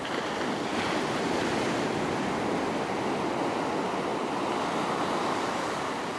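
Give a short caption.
Ocean surf breaking and washing up a sandy beach: a steady rush of water and foam that swells louder several times as waves break.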